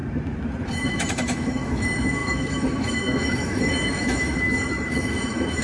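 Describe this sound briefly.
San Francisco cable car running on its rails with a steady rumble.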